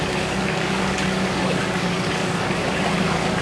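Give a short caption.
Steady rush of running water with a low, even mechanical hum underneath.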